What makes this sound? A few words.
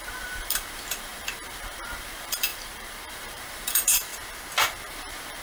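spoon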